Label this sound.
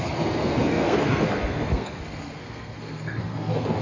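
sea waves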